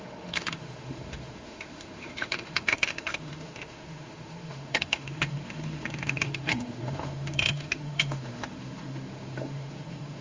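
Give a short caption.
Irregular sharp clicks and rattles of hand tools, plastic consumer-unit parts and wires being handled, with a faint low wavering hum underneath.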